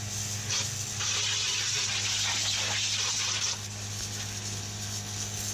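Small electric motorbike-washer pump motor humming steadily while water hisses from its spray gun nozzle; the spray is loudest from about half a second in until nearly three and a half seconds in.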